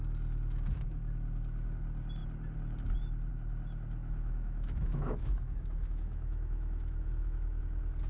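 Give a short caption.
A 1986 Volkswagen Passat B2 being driven slowly, heard inside the cabin: a steady engine hum and road rumble.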